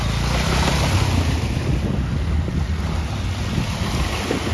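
Heavy wind noise on the microphone: a loud, steady low rumble with hiss over it.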